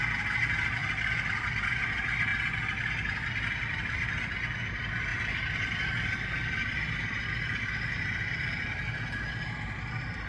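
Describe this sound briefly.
Model-railroad freight cars rolling past on the track: a steady whir of metal wheels on rail that slowly fades as the train moves away.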